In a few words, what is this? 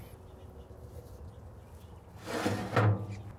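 smoker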